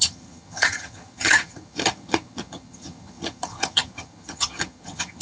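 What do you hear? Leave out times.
A person biting and chewing raw green bell pepper with instant noodles: scattered, irregular crisp crunches and small clicks, fairly soft, over a faint steady hum.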